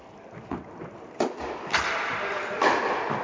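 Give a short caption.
Tennis ball struck by racquets in a serve and rally.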